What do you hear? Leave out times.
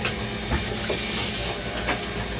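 A few light clicks and knocks of a dialysis machine's plastic front screen panel being handled and fitted back into place.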